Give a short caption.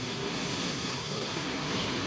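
Airbus A380-800's four jet engines running steadily as it taxis.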